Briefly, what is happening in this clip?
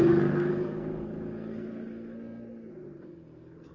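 Mercedes-Benz S500 Coupe's twin-turbo V8 driving past and away: a low road rumble.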